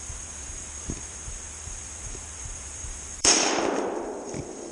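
A single hunting rifle shot about three and a half seconds in, sharp and loud, its report rolling away through the woods for over a second.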